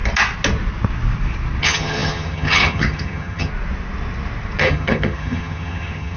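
Clicks and knocks of a toggle clamp and a wooden workpiece being repositioned on the aluminium table of a tenoning machine: a quick run of sharp clicks at first, two brief scrapes, and one loud knock about four seconds in, over a low steady hum.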